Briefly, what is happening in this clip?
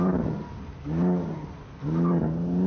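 Porsche Cayman S 3.4-litre flat-six breathing through a SOUL Performance street exhaust, revving hard over and over, its pitch climbing and falling back with each pull.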